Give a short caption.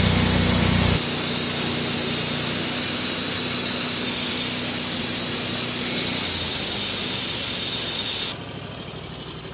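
Portable bandsaw mill running, its blade sawing lengthwise through a willow log.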